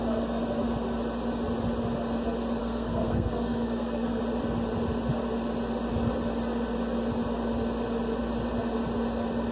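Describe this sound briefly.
A steady machine hum with one constant low tone over an even noise.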